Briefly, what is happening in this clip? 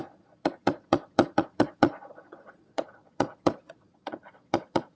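Stylus tip clicking and tapping on a drawing tablet as block capital letters are written by hand.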